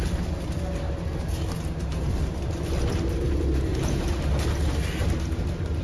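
Double-decker bus heard from inside the passenger saloon while it drives: a steady low engine and road rumble with a faint hum over it.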